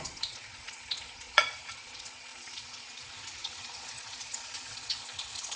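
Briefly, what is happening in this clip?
Battered salt cod frying in a shallow pan of oil, a steady sizzle, with a metal spoon clinking a few times against a ceramic bowl as batter is stirred and spooned out.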